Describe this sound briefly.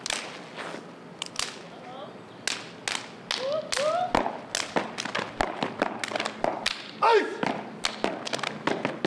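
Step routine: boots stomping and hands clapping and slapping on the body in fast, irregular rhythmic patterns.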